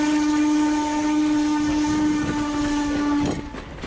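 Steam locomotive's whistle sounding one long, steady blast that cuts off about three and a half seconds in.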